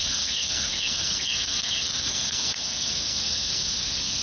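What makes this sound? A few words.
insects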